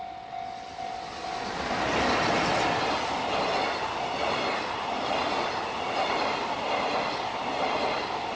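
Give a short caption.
Freight train of flat wagons loaded with long rails, hauled by an EF210 electric locomotive, passing at close range.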